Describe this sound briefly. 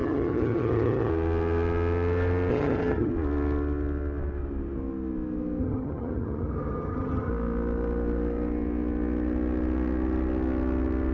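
Honda CBR250RR's 250 cc parallel-twin engine heard from the rider's seat under way.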